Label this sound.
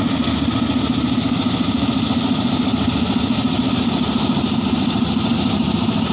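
combine harvester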